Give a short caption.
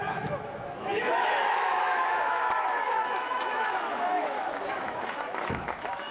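Footballers shouting and calling to each other on the pitch of an empty stadium with no crowd, with sharp thuds of the ball being kicked.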